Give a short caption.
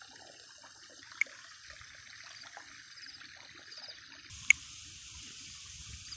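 Rice paddy ambience: a steady high hiss and trill, with water trickling. A few sharp clicks stand out above it.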